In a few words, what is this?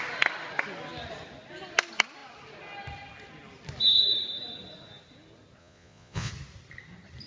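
volleyball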